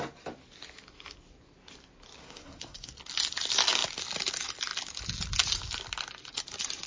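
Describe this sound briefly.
Cardboard box flap opened and foil trading-card packs handled with light rustling and clicks.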